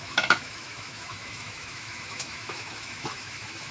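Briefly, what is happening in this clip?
Prawns sizzling gently in white wine and garlic in a wide pan, a steady hiss, while a wooden spatula stirs them and knocks against the pan now and then.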